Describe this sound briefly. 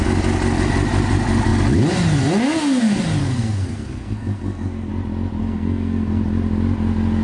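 Kawasaki ZX-6R's inline four-cylinder engine idling steadily.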